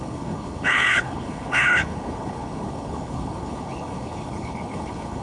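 Hooded crow cawing twice, two short, harsh calls about a second apart.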